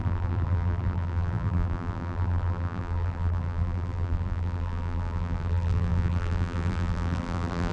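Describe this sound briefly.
Road traffic beside a highway: a steady low rumble, with several cars passing one after another, each swelling and fading.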